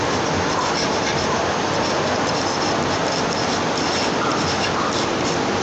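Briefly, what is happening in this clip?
Fountain pen nib scratching on paper as block letters are written: faint, short scratchy strokes with small pauses between letters, over a steady low hiss.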